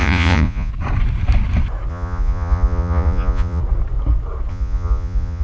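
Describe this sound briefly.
Knocks and clicks of a handheld action camera being handled.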